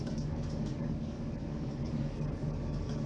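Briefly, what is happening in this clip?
Engine of a 2008 Mercedes-Benz Citaro G facelift articulated bus idling, a steady low drone.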